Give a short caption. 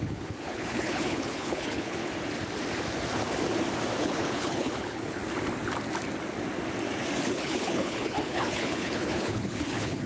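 Wind buffeting the microphone over the steady wash of small surf waves breaking on the shore.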